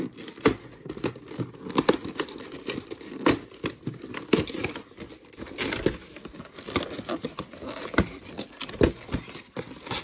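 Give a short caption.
Cardboard trading-card collection box and its plastic packaging being pulled open by hand: irregular crinkling, crackling and tearing with scattered sharp snaps.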